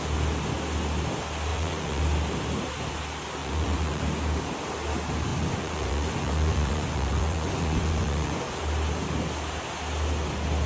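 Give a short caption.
Wind buffeting the microphone in uneven low gusts over the steady rush of water churned up in a boat's wake.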